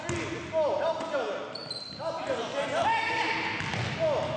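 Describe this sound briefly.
Game sound of a basketball being dribbled and bounced on a hardwood gym floor, with players' voices calling out indistinctly, all echoing in a large hall.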